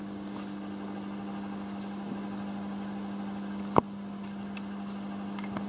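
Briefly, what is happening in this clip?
A steady low machine hum, with a few light metallic clicks and taps as the threaded compression-gauge hose fitting is handled at the engine.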